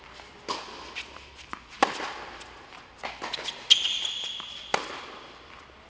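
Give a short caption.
Tennis ball being struck by racket strings and bouncing on an indoor hard court.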